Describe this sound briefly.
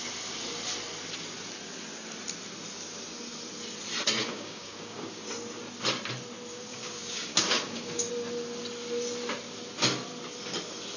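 Hitachi crawler excavator's diesel engine running at a steady pitch. Its bucket digs into rocky soil and loads it, with bursts of clanks, scrapes and knocks.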